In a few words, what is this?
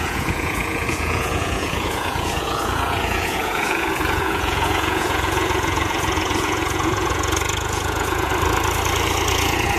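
tractor engine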